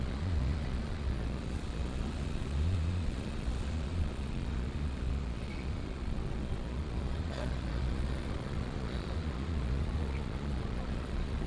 Walking along the outside of the stadium, Noise Generator and TV satellite trucks noise
Da’an District, Taipei City, Taiwan